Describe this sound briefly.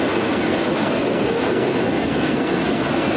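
Freight train of boxcars rolling through a grade crossing: a steady rumble and clatter of steel wheels on the rails, with brief high wheel squeals several times.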